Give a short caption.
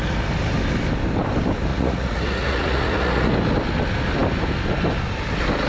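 Motorcycle engine running under way, its pitch rising and falling with the throttle, under heavy wind noise on the microphone.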